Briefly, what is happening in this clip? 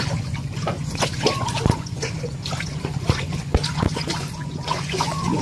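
Water splashing and sloshing in a shallow muddy pond as a snake grapples with frogs, with frequent short sharp clicks and a low steady hum underneath.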